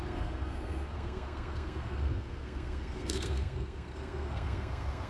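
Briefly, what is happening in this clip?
Steady low rumble of a vehicle in motion.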